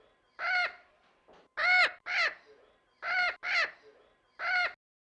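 Parrot calling: seven short squawks, half a second to a second apart.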